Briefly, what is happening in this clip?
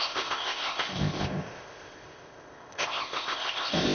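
1998 Toyota Camry being started.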